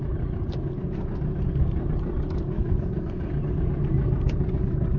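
Fishing boat's engine running steadily at low revs, under a rumble of wind on the microphone, with a few faint clicks.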